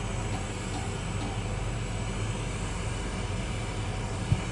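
Steady test noise playing through NEXO STM front-of-house loudspeakers (M28 line-array modules with S118 subwoofers) while the system is measured and EQ'd. A single short knock sounds about four and a half seconds in.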